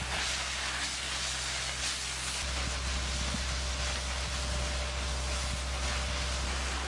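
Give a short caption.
Cleaning machinery in turn. First a fire engine runs with a deep rumble under the hiss of water spraying.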